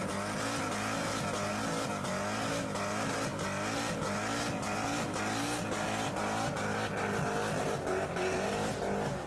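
Fox-body Mustang with a swapped-in supercharged 4.6-litre V8 from a 2003–04 SVT Cobra ('Terminator') doing a burnout: the engine is held at high revs that rise and fall about twice a second while the rear tyres spin and squeal on the pavement.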